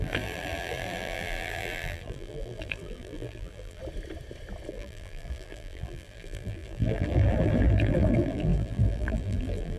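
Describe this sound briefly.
Scuba diver breathing underwater through an open-circuit regulator.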